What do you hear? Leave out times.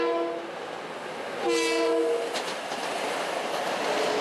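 Long Island Rail Road M7 electric train sounding its multi-note horn in a series of long and short blasts for the grade crossings, each louder as the train approaches.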